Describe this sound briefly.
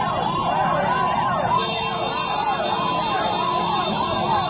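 A vehicle siren wailing in quick, repeated rising-and-falling sweeps over the noise of a crowd.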